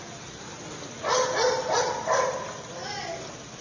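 A dog barking: a quick run of about four sharp barks starting a little over a second in, then a weaker one.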